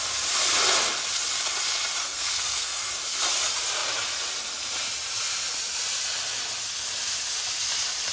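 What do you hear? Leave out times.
Oxy-acetylene cutting torch hissing steadily as its oxygen jet burns through steel plate.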